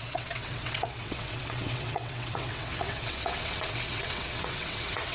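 Chopped onions sizzling in hot oil in a frying pan as a wooden spatula stirs in ginger-garlic paste, the spatula knocking against the pan in sharp taps about twice a second.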